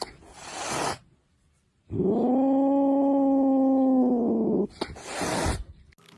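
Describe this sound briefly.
Tabby cat hissing.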